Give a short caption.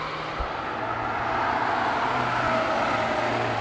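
A camouflaged BMW test car driven hard on a race track: engine running under load with tyre and road noise as it corners and pulls away, its engine note shifting in pitch.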